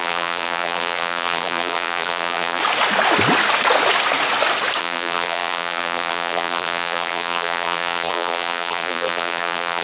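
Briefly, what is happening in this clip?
Shallow creek water running and rippling over a gravel bed.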